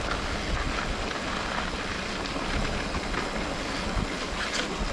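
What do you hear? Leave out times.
Mountain bike descending a rough dirt trail: steady wind rumble on the microphone, tyre noise over the ground and many small knocks and rattles from the bike.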